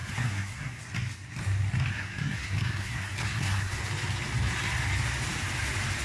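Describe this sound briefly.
Lego 12V electric train running on plastic track.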